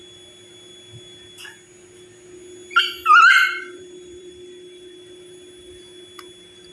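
Dachshund puppy giving a brief, high squeaky whine about three seconds in, in two short parts, the second bending down and back up in pitch.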